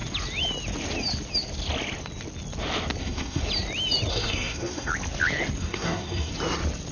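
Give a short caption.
Savanna ambience: birds chirping and whistling over a steady high insect drone.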